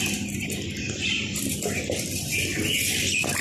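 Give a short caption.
Domestic ducks feeding: irregular rustling of bills working through feed, with a few sharp clicks of bills striking the metal feed bowls.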